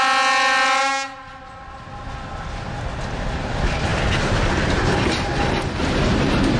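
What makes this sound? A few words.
freight train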